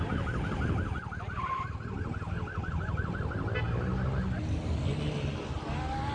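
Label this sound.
siren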